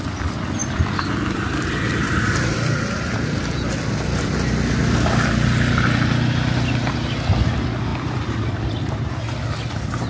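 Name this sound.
engine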